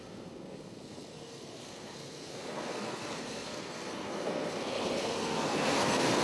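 Sea surf breaking on a beach: the rush of water builds, a wave crashes about five and a half seconds in, and then it eases off.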